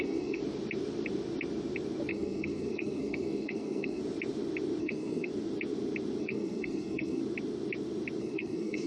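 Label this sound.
turn signal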